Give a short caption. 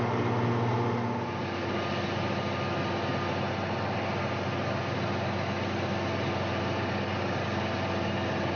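John Deere tractor engine running steadily under load while pulling a grass mower, with a steady whine over the engine.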